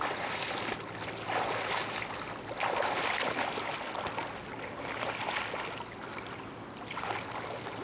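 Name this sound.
swimmer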